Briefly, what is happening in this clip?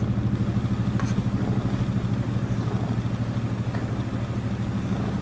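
Calico cat purring close to the microphone.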